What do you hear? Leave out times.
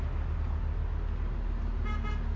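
Kenworth dump truck's diesel engine running steadily.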